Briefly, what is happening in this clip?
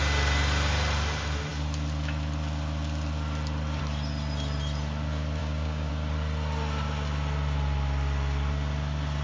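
John Deere 4475 skid steer's diesel engine running steadily as the loader clears brush and ground.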